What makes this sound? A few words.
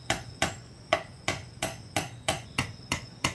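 hammer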